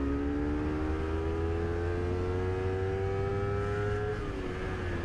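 Honda CBR250RR parallel-twin engine accelerating hard in one gear, its pitch climbing steadily for about four and a half seconds, then dropping with an upshift and holding steady. Heavy wind rumble on the helmet microphone runs underneath.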